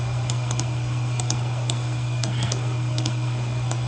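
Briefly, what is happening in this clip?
Irregular light clicks of a computer mouse and keyboard keys, over a steady low hum.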